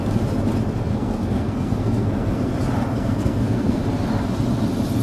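Steady road noise inside a moving vehicle's cabin: a constant low engine and tyre hum with wind rushing over the body.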